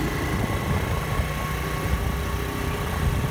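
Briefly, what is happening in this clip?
Honda motorcycle being ridden along a paved road: the engine runs steadily under a loud rush of wind noise.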